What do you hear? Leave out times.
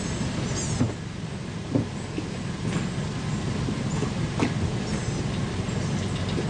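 Pickup truck engine idling steadily, with a few sharp knocks and clunks as a man climbs into a small jon boat sitting on its trailer.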